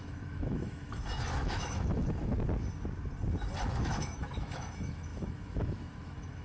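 Caterpillar tracked excavator's diesel engine rumbling under load as its arm breaks into a masonry wall, with bursts of cracking and falling rubble a couple of times and again near the end.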